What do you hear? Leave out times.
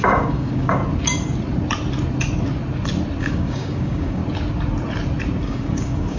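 Monkey chewing food: a scattering of soft, wet smacks and clicks over a steady low hum.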